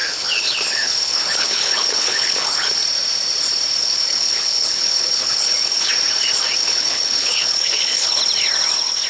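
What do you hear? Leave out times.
Steady high-pitched insect chorus.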